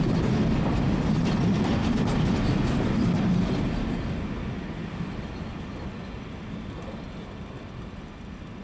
Rijeka, Croatia, Railway Station, Cargo - From Standby
23 July, 21:59